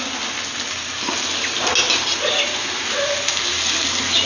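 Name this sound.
frying food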